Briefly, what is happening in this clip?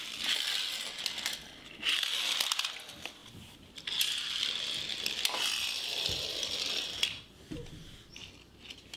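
Die-cast Hot Wheels toy cars pushed hard across a hard floor, one after another.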